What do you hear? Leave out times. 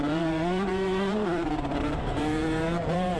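2019 KTM 150 SX single-cylinder two-stroke engine revving under riding, its pitch rising and falling repeatedly as the throttle is opened and closed.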